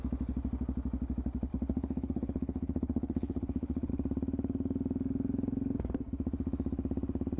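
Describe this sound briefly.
Yamaha MT-03 660's single-cylinder engine idling steadily, with a few brief knocks.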